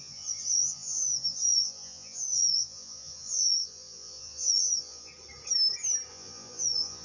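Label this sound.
chirping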